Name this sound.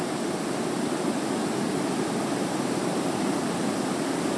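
background noise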